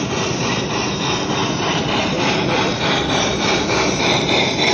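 Small live-steam garden railway locomotive running, giving a quick rhythmic hissing chuff of a few beats a second over a steady background hubbub, growing a little stronger toward the end.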